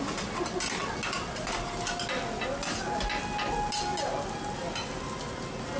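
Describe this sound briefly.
Okonomiyaki and noodles sizzling on a teppan griddle while two metal spatulas clack and scrape against the hot plate.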